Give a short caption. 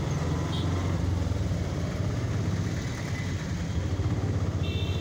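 Busy road traffic heard from a moving two-wheeler: a steady engine and road rumble.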